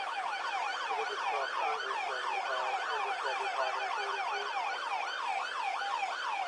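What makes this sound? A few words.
police siren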